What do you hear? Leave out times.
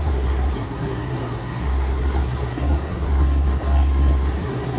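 Small electric motor of a tumbler cup turner running steadily, a low hum whose rumble swells and fades irregularly.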